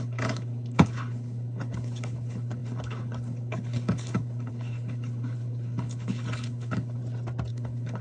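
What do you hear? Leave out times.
Food-prep handling sounds over a steady low hum: scattered soft taps and rustles while a raw pork butt is patted dry with a towel.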